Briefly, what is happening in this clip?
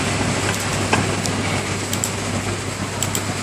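Computer mouse buttons clicking while navigating menus: sharp clicks at irregular intervals, several in quick pairs, over a steady low hum.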